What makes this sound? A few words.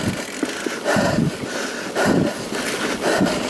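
breathing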